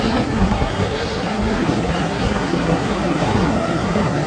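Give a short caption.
Steady wash of surf and wind noise, with a few faint, short high chirps now and then.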